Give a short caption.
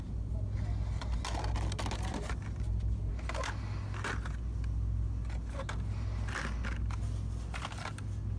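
Plastic blister-card toy packages clicking and rattling as they are flipped through on metal pegboard hooks, in irregular handling clicks over a steady low rumble.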